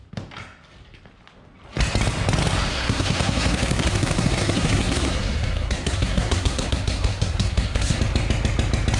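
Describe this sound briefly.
1951 Harley-Davidson FL Panhead V-twin kick-started.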